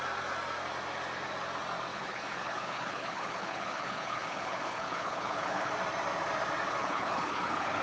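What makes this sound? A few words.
ATV engine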